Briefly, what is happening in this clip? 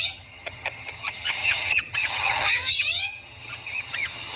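Green parakeet calling.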